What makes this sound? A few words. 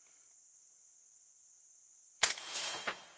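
rifle shot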